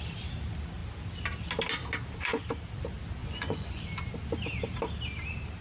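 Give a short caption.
Irregular sharp metal clicks and clinks of hand tools and bolts as the shroud bolts are worked out of a Briggs & Stratton small engine. A steady high insect trill runs underneath.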